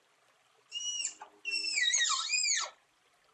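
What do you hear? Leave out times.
Tapir calling.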